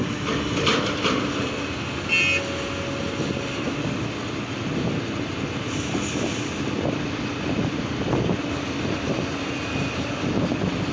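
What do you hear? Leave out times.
Diesel engines of heavy earthmoving machinery, dump trucks and a crawler excavator, running continuously. There are a few brief sharp squeaks or clanks along the way.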